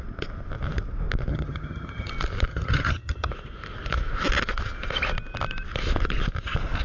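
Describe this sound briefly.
Wind rushing and buffeting over the camera microphone in paraglider flight, with repeated scraping knocks from the mount and harness. Behind it, a paragliding variometer beeps faintly in short tones that step up and down in pitch.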